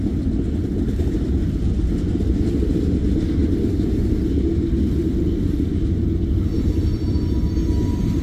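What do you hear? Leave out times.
Freight cars of a CSX manifest train rolling past at speed: a steady low rumble of steel wheels on rail.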